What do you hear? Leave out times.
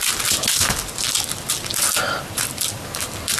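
Irregular rustling, crinkling and sharp little clicks as a cat-teaser wand is flicked about and a cat pounces and scrabbles on blankets and cushions.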